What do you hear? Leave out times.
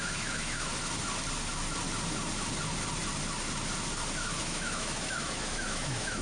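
Rain pouring steadily onto a street, with a car alarm sounding over it in rapid repeated chirps.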